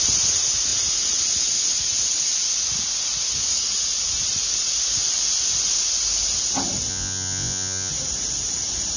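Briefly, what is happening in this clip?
Afghan kazan pressure cooker venting steam through its lid valve, held open to release the pressure.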